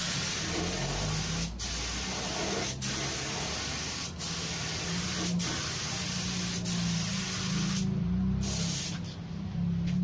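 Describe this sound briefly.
Gravity-feed spray gun hissing as compressed air sprays clear coat onto a car door.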